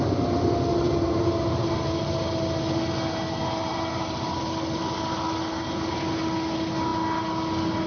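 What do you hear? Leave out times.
Air horn of a Norfolk Southern GE D9-40CW lead locomotive sounding three blasts for a grade crossing.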